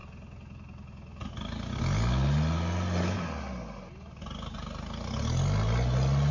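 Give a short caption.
Red Nissan Big-M pickup's diesel engine running at low revs as the truck crawls over rough ground.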